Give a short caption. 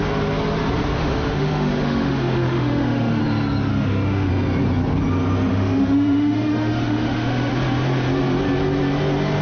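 Late model race car V8 engines at racing speed.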